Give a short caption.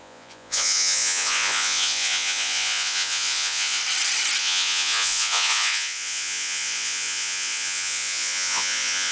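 Battery-powered Plarail toy trains running on plastic track.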